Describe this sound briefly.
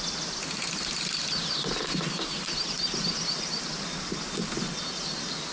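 Scattered small clicks and knocks of a spinning rod and reel being handled while a hooked fish is played, with faint whistled bird notes coming and going in the background.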